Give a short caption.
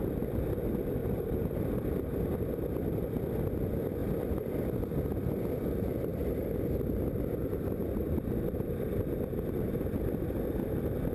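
KTM motorcycle riding steadily along a gravel road: a constant, loud mix of wind rush, engine and tyre noise, with no change in pace.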